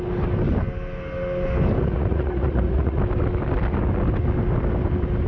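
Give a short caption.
Outboard motor of a Haines Hunter 550C boat running steadily under way, a constant droning whine, with heavy wind buffeting on the microphone.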